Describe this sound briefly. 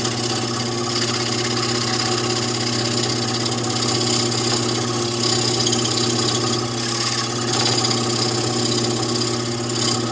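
Scroll saw running with a wide pin-end blade cutting through pine, a steady reciprocating motor hum with a constant mix of tones.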